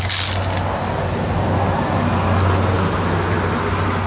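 A brief rustle from hands handling a small quadcopter frame near the start, over a steady low hum.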